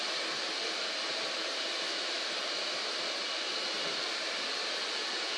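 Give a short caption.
Hair dryer running continuously, a steady whooshing rush of blown air.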